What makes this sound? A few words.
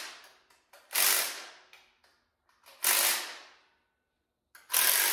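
impact driver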